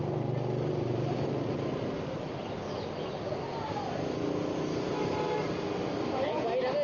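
Street traffic noise: vehicle engines running and a horn tooting. A person's voice comes up loud near the end.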